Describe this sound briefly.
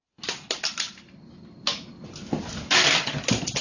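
A cola bottle being handled: a run of separate sharp clicks and crackles.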